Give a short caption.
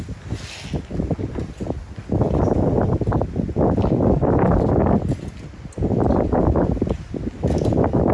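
Wind buffeting the phone's microphone in gusts.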